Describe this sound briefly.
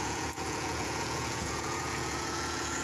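Emergency-vehicle sirens wailing.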